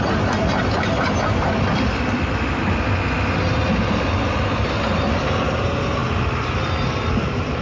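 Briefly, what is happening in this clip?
JCB JZ140 tracked excavator running.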